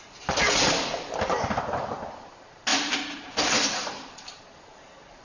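Heavily loaded plate-loaded leg press sled clanking: three sharp metal bangs, about half a second in, near three seconds and again just after, each ringing briefly as the stacked weight plates and sled knock together.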